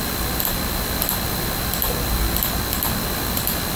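Computer mouse clicking as nodes are picked one after another: light, sharp clicks at an even pace of about one and a half a second, over a faint steady high-pitched whine.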